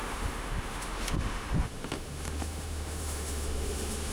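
Handling sounds at a self-service petrol pump: two dull thumps about one and a half seconds in, a sharp click just after two seconds, then a steady low hum sets in.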